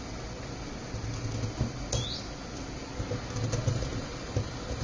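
A few faint computer keyboard keystrokes, the loudest about two seconds in, followed at once by a brief falling chirp.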